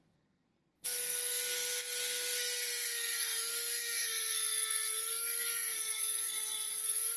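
Dremel rotary tool with a cut-off disc switched on about half a second in, then running steadily with a high whine, the disc spinning freely clear of the work.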